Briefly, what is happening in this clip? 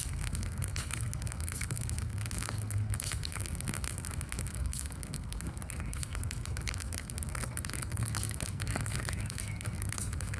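Garbage and paper fire in a burn bin crackling, with many irregular sharp pops and snaps over a steady low rumble.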